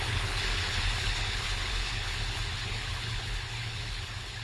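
Steady drone of a Cessna T310's twin piston engines and rushing airflow heard inside the cabin in flight, a low rumble under a broad hiss, fading out gradually.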